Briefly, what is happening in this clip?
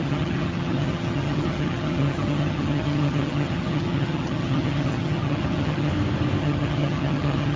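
Steady low machine hum with a constant tone, unchanging throughout, along with a few light clicks and taps as a tractor's spin-on fuel filters are handled and taken off.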